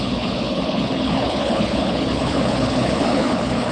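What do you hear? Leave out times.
Diesel truck engines labouring uphill.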